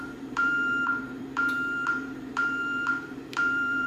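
Honeywell 6160 security keypad beeping at one steady pitch about once a second, each beep lasting about half a second, while the alarm system is armed away.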